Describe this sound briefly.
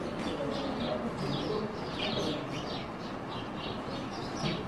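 Small birds chirping: many short, high calls overlapping without a break.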